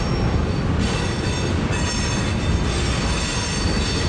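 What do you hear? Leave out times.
Freight cars of a slow-moving train rolling past, with a steady rumble of steel wheels on the rails. A high-pitched wheel squeal comes and goes throughout.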